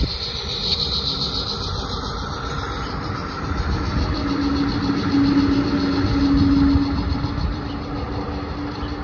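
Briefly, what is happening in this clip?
G-scale Santa Fe NW-2 diesel switcher model running on garden track, its motor and wheels rumbling on the rails.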